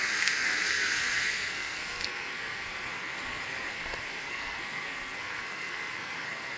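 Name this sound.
weir water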